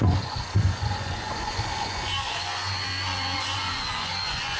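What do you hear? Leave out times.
Circular saw cutting through 2x lumber with a steady high blade whine, making a few cuts back to back.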